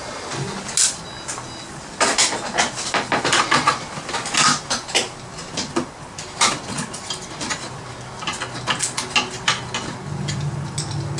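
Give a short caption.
Irregular sharp clicks and taps of a laptop's plastic chassis and small parts being worked on by hand with a small screwdriver.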